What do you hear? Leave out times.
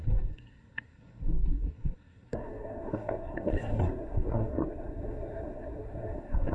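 Muffled sound from a camera underwater.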